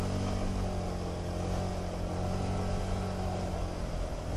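Honda Click 125 scooter's single-cylinder engine running at a steady pace while being ridden, with the drone of road and wind noise beneath it. The engine note firms up right at the start and then holds even.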